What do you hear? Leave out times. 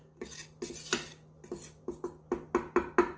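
A wooden spatula scraping and stirring dry flour around the bottom of a hot stainless-steel Instant Pot inner pot in quick, repeated strokes, dry-toasting the flour for a roux.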